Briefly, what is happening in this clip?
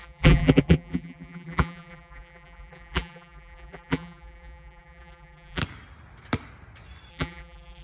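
Basketball bouncing on an outdoor asphalt court.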